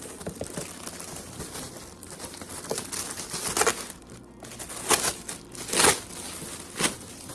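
Gift wrapping crinkling and rustling as it is handled and opened, with louder crinkles about once a second in the second half.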